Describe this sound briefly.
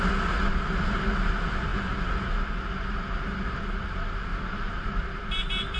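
Steady running noise of a moving road vehicle carrying the camera: engine and road noise with wind on the microphone.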